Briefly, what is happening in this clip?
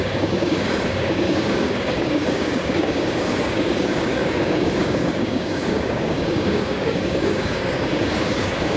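Freight train locomotive horn sounding a short blast.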